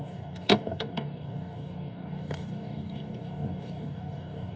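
A few sharp clicks and knocks, about a second in, as a small CrunchLabs tripwire toy is set in place on a refrigerator door shelf, over a steady low hum.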